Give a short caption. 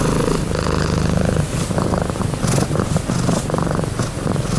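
Domestic cat purring quietly and steadily.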